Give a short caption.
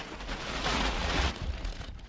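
Crinkling and rustling of packaging handled by gloved hands: nylon glider bags and clear plastic packets being pulled, opened and turned over, in an irregular run of crackles.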